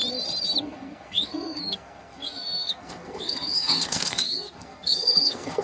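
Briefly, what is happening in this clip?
Homing pigeons in a loft cage cooing softly.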